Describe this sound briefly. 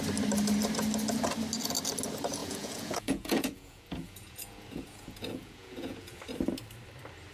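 Aluminium two-stroke engine crankcase halves and a finned cylinder being handled and set down on a workbench.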